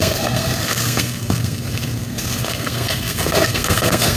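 Plastic bubble wrap rustling and crinkling as a wrapped bundle is handled, with a short cluster of sharper crackles about three and a half seconds in.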